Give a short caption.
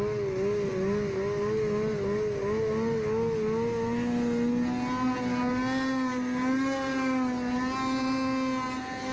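Snowmobile engine at high revs on an uphill pull.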